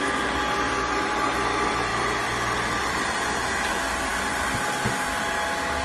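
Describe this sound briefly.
Budget Five Below robot vacuum running: a steady, loud motor whine over the hiss of its suction fan.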